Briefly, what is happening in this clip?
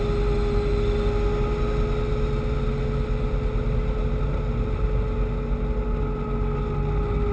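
Helicopter cockpit noise during a practice simulated-engine-failure landing: engine and rotor running with a steady whine.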